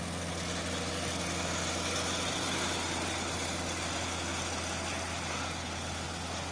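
Kubota combine harvester's diesel engine running steadily while the machine cuts and threshes rice, a constant low drone with the rattle and rush of the threshing works over it.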